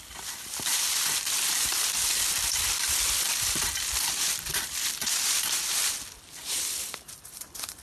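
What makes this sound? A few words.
hoe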